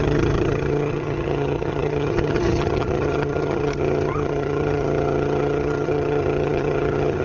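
Small gas engine on a log splitter running steadily, with a brief clatter about two and a half seconds in.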